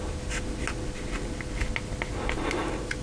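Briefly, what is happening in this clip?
Plastic pry picks levering at the seam of an iPod Touch 5th generation's screen and housing, with faint clicks and small cracks of plastic as its tight plastic clips are worked loose.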